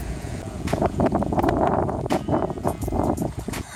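Wind buffeting the microphone, a steady low rumble, with scattered short clicks and crunches throughout.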